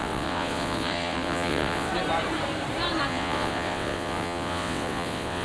Soundwalk on market street
Binaural Olympus LS-100